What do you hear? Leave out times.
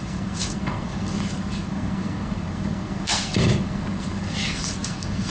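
Leaves and stems being handled and worked into floral foam.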